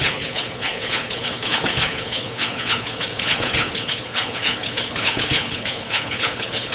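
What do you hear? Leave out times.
Pouch-converting machine running: a dense, rapid clicking of its moving parts over a faint steady hum.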